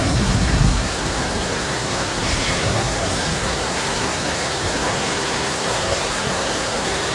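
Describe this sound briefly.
Heavy rain falling steadily.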